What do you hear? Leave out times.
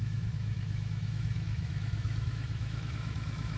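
Porsche 959 twin-turbo flat-six engine idling steadily with a low drone.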